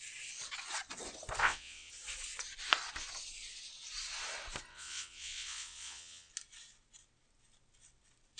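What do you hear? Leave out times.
A sheet of paper being folded by hand: rustling and fingers rubbing and creasing along the folds, in short bursts with quiet pauses between.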